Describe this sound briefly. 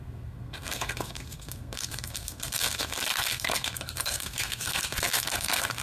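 Crinkling and rustling of thin plastic card sleeves and packaging in bursts.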